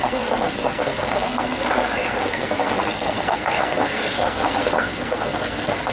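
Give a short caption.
Steady bubbling, crackling noise of a pot boiling on the stove, with a few faint handling knocks.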